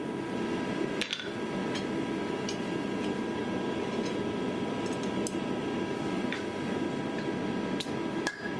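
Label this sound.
hammer on anvil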